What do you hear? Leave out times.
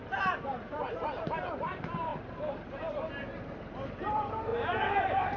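Players' voices calling and shouting across an outdoor football pitch during play.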